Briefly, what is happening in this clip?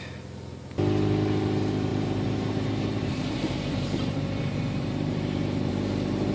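Car engine heard from inside the cabin while driving.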